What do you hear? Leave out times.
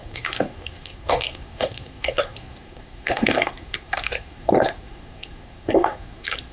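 Liquid sloshing inside a capped, partly filled clear plastic bottle as it is tilted back and forth close to the microphone.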